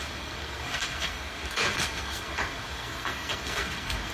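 A handful of scattered light knocks and clicks from a home power tower's metal frame and handles as a person climbs into it, the loudest just under two seconds in.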